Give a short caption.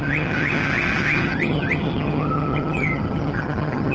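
Small birds chirping throughout in short, quick notes.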